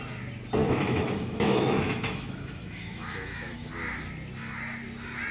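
Crows cawing repeatedly, with one sudden loud thump about one and a half seconds in.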